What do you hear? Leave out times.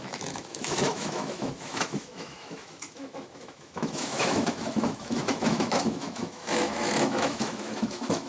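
Cardboard box and plastic wrapping being handled during unpacking.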